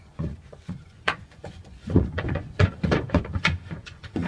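19 mm marine plywood bed boards knocking and scraping against the van floor and frame as they are slotted into place: a run of short wooden knocks, a few at first and coming thick and fast from about halfway through.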